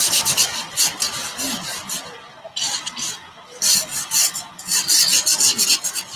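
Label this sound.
paintbrush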